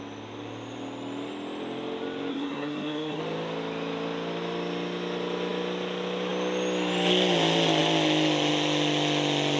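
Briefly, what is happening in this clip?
Turbocharged diesel engine of a pulling tractor making a pull.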